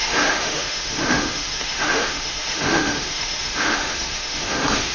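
Heavy, rhythmic breathing of a climber working up a steep snow slope, about one breath a second.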